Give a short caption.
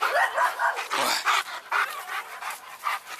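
Rottweiler panting hard with its tongue out after running and playing, in quick irregular breaths.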